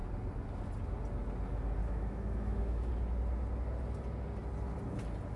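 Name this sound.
truck engine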